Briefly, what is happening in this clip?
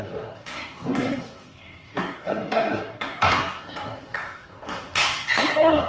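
Table tennis ball clicking off the paddles and bouncing on the table in quick rallies, a run of sharp clicks.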